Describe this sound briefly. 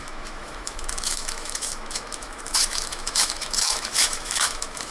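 Trading-card pack wrappers being torn open and crinkled by hand, a run of irregular crackles and rips, with the cards inside handled.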